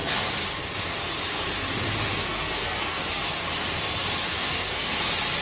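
Automatic flour-sack bagging line running: the belt conveyor and automatic bag sewing machine that closes the filled 25 kg woven sacks, giving a steady, loud machine noise.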